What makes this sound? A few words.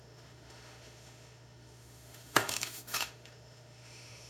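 rustling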